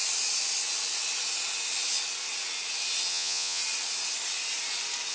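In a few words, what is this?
circular saw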